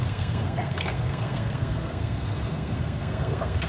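Steady low rumble of street traffic, with a sharp cleaver knock on a wooden chopping block at the very start and two lighter knocks about half a second in and near the end.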